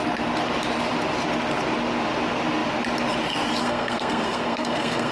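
A few light clicks and taps from a small plastic baby bottle and squeeze container being handled over a plastic mixing bowl, over a steady background hum.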